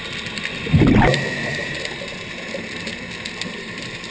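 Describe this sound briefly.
Scuba diver's exhaled bubbles gurgling out of the regulator, heard underwater: a short burst.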